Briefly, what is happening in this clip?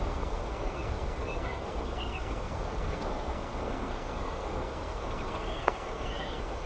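Steady wind noise on an outdoor microphone.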